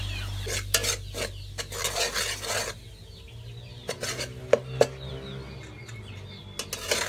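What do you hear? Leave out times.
A metal ladle clinking and scraping against the sides of a steel cooking pot as it stirs.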